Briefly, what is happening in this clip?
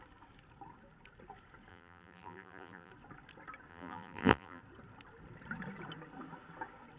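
Underwater sound picked up by a diver's housed camera: a low, uneven water hiss and bubbling, broken by several sharp cracks.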